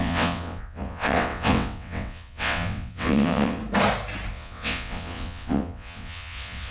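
Knocks, clatters and light scrapes from tidying and wiping down a wooden dining table and chairs, with about half a dozen sharp knocks spread through.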